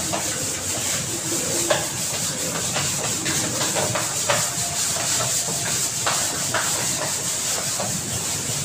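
Whiteboard eraser wiping across a whiteboard in repeated strokes, a faint rubbing.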